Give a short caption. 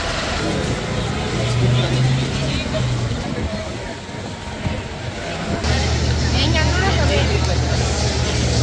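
Busy street ambience.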